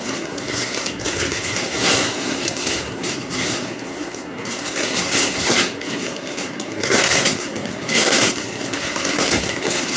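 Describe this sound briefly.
Plastic courier mailer and clear plastic garment wrappers crinkling and rustling as they are handled, opened and unpacked, with scattered sharp clicks.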